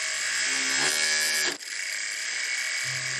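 Overlock machine (serger) running at speed, stitching and trimming a knit fabric edge with a steady high buzz that dips for a moment about halfway through, then runs on.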